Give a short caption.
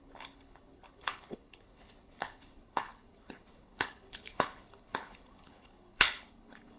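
Metal spoon clinking and scraping against a white bowl while mixing and mashing roasted tomatoes, garlic and red chillies: about a dozen sharp, irregular knocks.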